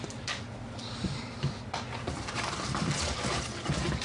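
Magic: The Gathering booster packs in foil wrappers being handled, rustling and crinkling, with irregular light taps as they are set down on the table in stacks.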